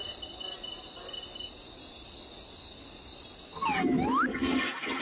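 Steady chirring of crickets as a night-time backdrop, with a few short high chirps at the start. About three and a half seconds in, the crickets stop and a swooping whistle glides down and back up, followed by a louder, busier sound.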